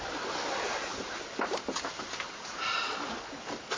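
Wind and water noise on a sailing yacht under way, with wind on the microphone, and two short knocks about one and a half seconds in.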